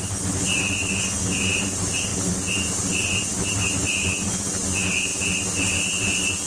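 Ultrasonic cleaning tank with 28 kHz and 72 kHz transducers running: a steady cavitation hiss with a high whistling tone that cuts in and out irregularly, over a low hum.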